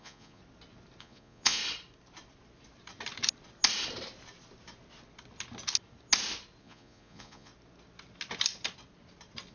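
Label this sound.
air rifle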